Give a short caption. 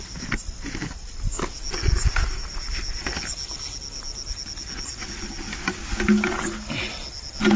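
Glass jar handled on gravelly ground: the lid is unscrewed and the jar tipped over to let a snake out, giving scattered clicks, knocks and scrapes.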